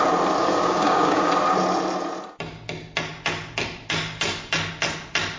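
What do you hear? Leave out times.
Bench drill press running steadily while it drills into a brass grip band.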